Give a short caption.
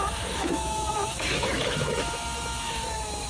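Open-source 3D-printed emergency ventilator prototype cycling.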